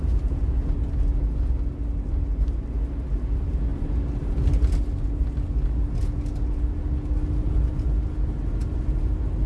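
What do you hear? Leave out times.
Vehicle driving on a paved road: a steady low rumble of engine and road noise.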